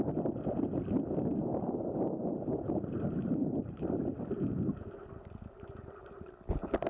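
Underwater camera moving through water while swimming: a dense low rumble of water rushing past the housing that drops away about four and a half seconds in, leaving a faint steady hum, then a few sharp knocks near the end.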